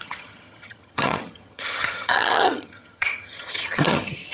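A small bottle flipped onto a cloth-covered table, landing with a sharp thunk about a second in and again about four seconds in. A short vocal exclamation comes between the two landings.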